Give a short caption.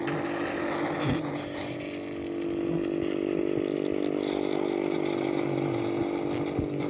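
Small electric suction pump running with a steady hum, drawing honey from stingless bee honey pots through a hose.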